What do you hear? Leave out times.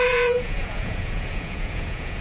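Bus engine and road noise heard from the driver's cabin, steady throughout.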